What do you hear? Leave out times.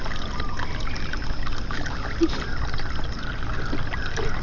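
Water trickling and pouring from a clay pot fountain into a pond, with a bubbly splashing.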